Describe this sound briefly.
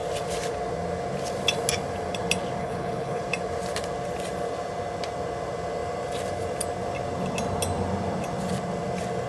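Scattered light metallic clicks and clinks from hand tools and small metal scooter parts being handled, over a steady background hum.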